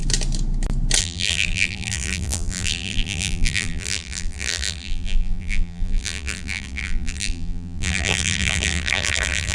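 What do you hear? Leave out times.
Eggs cracked against a ceramic plate with a couple of sharp knocks, a few small clinks.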